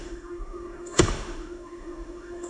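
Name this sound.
computer mouse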